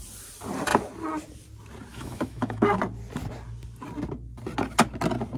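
Action-figure boxes of thick cardstock with plastic windows being handled: scraping and rustling with a few sharp knocks, the sharpest about half a second in and about four and a half seconds in.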